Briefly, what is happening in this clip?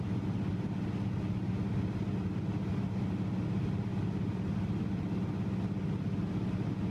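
De Havilland Canada DHC-2 Beaver seaplane's engine and propeller droning steadily in cruise flight, a constant low hum with no change in pitch or level.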